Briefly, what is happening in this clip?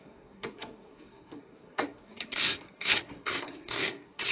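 Replacement plastic combustion air fan unit being handled and pressed onto a Truma Combi boiler, with scattered knocks and rubbing.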